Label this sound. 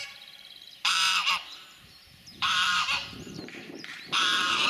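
goose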